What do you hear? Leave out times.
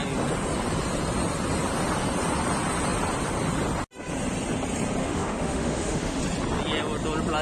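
Wind rushing over the microphone of a phone filming from a moving motorbike, mixed with the engine and road and traffic noise.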